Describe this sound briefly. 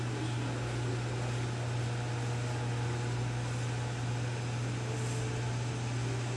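Steady low hum and hiss of room ventilation, unchanging throughout.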